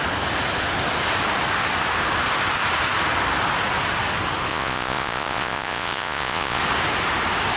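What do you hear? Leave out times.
RS-25 liquid-hydrogen/liquid-oxygen rocket engine firing steadily on a test stand during a hot-fire test.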